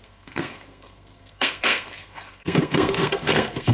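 Handling noises: a faint click, two sharp scrapes about one and a half seconds in, then a dense run of rubbing, tapping and knocking from near the three-second mark.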